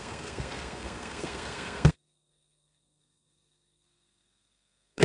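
Low hiss of an open microphone in a quiet room, broken by a sharp click a little over one and a half seconds in; the sound then cuts out completely for about three seconds before the hiss comes back.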